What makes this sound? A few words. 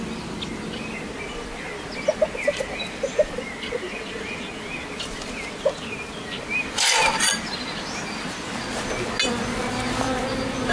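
rooster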